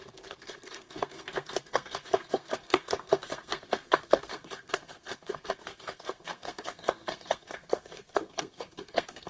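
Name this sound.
liquid pouring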